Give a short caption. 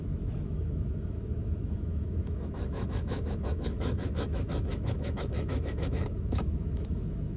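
A coin scratching the coating off a lottery scratch-off ticket, in several bursts of rapid rasping strokes with short pauses between them.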